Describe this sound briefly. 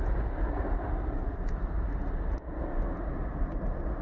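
Boeing 767 jet engines at takeoff power as the airliner lifts off, a loud roar that slowly fades as it climbs away.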